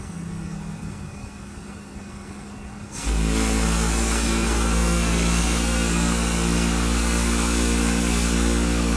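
A home-built steel organ-pipe steam whistle with a 12-inch by 60-inch bell blows one long, steady, deep bass note over a loud rush of steam hiss. It starts abruptly about three seconds in and cuts off about six seconds later.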